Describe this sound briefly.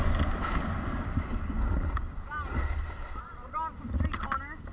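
Snowboard sliding and carving down a groomed slope, the base and edges scraping and hissing on the snow, mixed with wind rushing over the action camera's microphone.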